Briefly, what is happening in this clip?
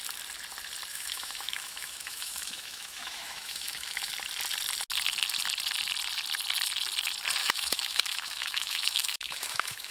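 Hot oil sizzling in a pan with scorpions frying in it.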